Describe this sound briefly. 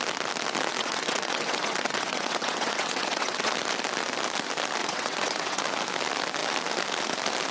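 Heavy rain falling steadily, mixed with the rush of a flood-swollen creek; an even, unbroken hiss with no single loud event.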